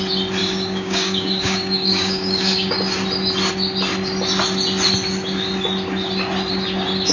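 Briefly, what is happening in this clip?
Small birds twittering in rapid chirping trills, in two long stretches, over a steady low electrical hum. Light clicks and rustles come from eggs being turned in rice-husk bedding.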